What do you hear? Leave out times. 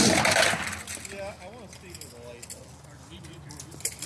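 Rattan swords striking shields and armor in SCA armored combat: short bursts of sharp cracks and clanks.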